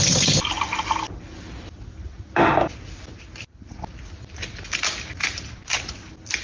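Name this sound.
pouring water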